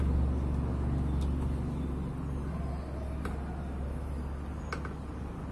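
Low, steady rumble of a motor vehicle engine running nearby, fading after about two seconds. A few light metallic clicks and taps come from clutch parts being handled on the open motorcycle engine case.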